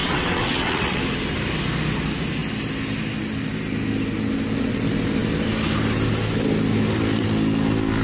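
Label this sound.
motorcycle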